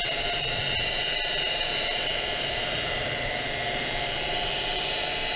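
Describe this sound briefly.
Variable-speed electric rotary buffer running steadily at about 1200 rpm, its foam pad polishing paste on an aluminum pontoon tube: a steady whine over the pad's rushing noise.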